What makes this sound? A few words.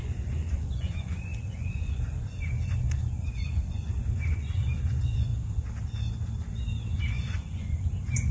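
songbird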